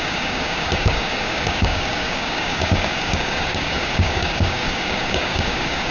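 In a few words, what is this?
computer mouse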